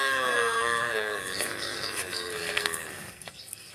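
A goat's long, drawn-out bleat: one sustained call that wavers a little in pitch and dies away a little past three seconds in.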